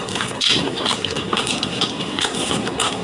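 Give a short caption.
Close-miked wet chewing and lip-smacking of two people eating with their hands, in irregular small clicks and smacks.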